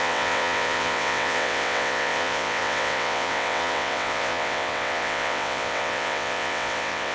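O-gauge model trains running on the layout's track: a steady rolling rumble of wheels on rail with a steady whine running through it.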